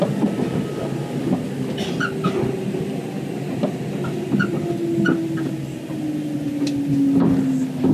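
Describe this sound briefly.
Nankai 7100 series electric train running, heard from inside the car by the door, as it slows into a station. A whine falls steadily in pitch over the rumble, with scattered short clicks and squeaks from the car.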